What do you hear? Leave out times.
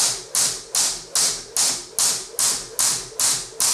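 Crossrope weighted jump rope skipping at a steady pace.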